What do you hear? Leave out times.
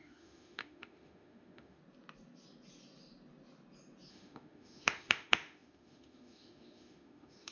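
Metal hand tools (screwdrivers and hex keys) clinking and rattling against each other as they are rummaged through in a cardboard box.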